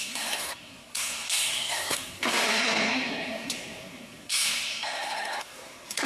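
A metal-clad wall light switch being clicked several times: a series of sharp, irregular clicks, some followed by a second or two of fading handling noise.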